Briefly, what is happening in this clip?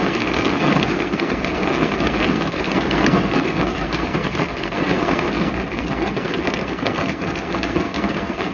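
Rain falling on a car's window glass, heard from inside the car: a steady, dense patter of drops.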